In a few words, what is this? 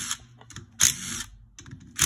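power tool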